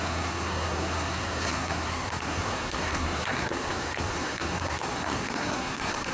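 Plastic treat bag being handled and opened, crinkling in irregular sharp crackles from about one and a half seconds in.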